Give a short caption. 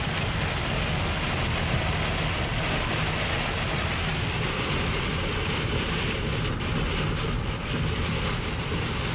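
Heavy rain and hail pelting a moving car's roof and windshield, heard from inside the cabin over steady tyre and road noise at highway speed. The noise is dense and unbroken.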